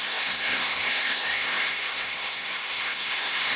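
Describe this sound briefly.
Electric angle grinder running against the steel blade of a fodder chaff cutter, sharpening it: a steady high motor whine under a continuous grinding hiss.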